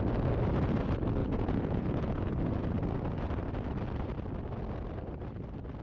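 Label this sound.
wind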